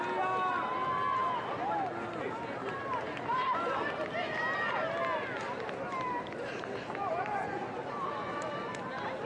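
Spectators shouting and cheering encouragement at runners nearing a cross country finish line: several raised voices calling out at once, overlapping throughout.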